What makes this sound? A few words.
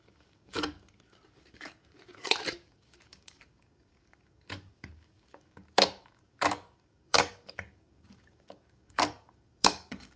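slime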